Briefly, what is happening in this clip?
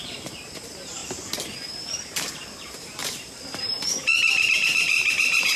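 Wild birds calling in trees and bushes.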